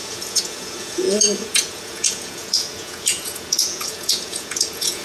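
Close-miked eating sounds of a child eating crab legs: a string of short, sharp mouth clicks and smacks, about two a second, with a brief voice sound about one and a half seconds in.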